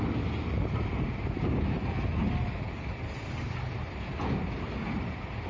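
Diesel engines of loaded trucks running as they drive off a ferry down its ramp, a steady low rumble.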